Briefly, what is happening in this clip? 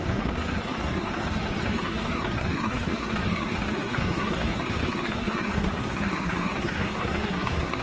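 Swaraj 735 FE tractor's three-cylinder diesel engine idling steadily.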